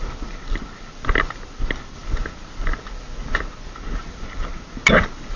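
Footsteps through dry leaf litter on a woodland floor, about two steps a second. One sharp crack stands out near the end.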